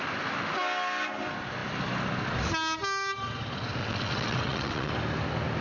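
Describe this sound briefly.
Scania R500 V8 diesel truck with an open exhaust pipe running as it drives past.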